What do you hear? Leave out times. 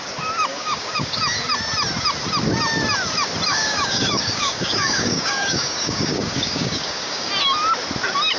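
A flock of seabirds calling.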